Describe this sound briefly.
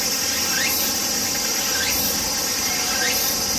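Cicadas calling: a steady high-pitched drone.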